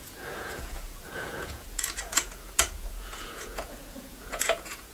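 Scattered light clicks and ticks of hands handling a wiring cable and small plastic parts, with a quick cluster about one and a half seconds in and another near the end.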